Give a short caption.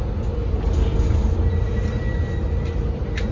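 Volvo B7RLE bus's rear-mounted six-cylinder diesel engine and road rumble heard from inside the passenger cabin while the bus drives.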